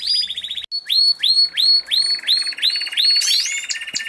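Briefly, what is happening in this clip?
Many small cage birds calling at once: overlapping short, high chirps that slide downward, and fast trills.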